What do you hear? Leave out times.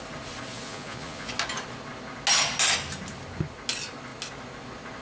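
Metal cooking utensils knocking and clinking against cookware and a griddle: scattered clanks and taps.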